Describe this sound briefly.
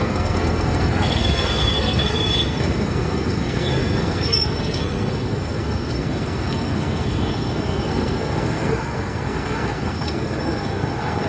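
Street traffic: motorcycle and auto-rickshaw engines running past over a steady traffic rumble.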